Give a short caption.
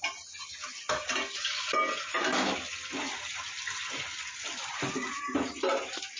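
Dishes being washed by hand under a running tap: a steel pot, plates and plastic bowls knocking and clattering irregularly over the hiss of running water.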